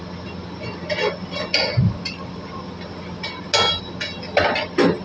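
Metal spatula clanking and scraping against a steel wok during stir-frying, about ten irregular strikes, over a steady low hum from the kitchen.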